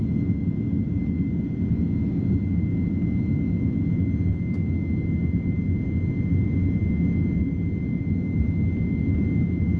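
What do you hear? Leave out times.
Boeing 767-400's GE CF6 jet engines at high thrust, heard from inside the cabin: a steady high fan whine over a deep, even rumble. The whine has just risen to pitch as the engines spool up, and the airliner accelerates on its takeoff roll.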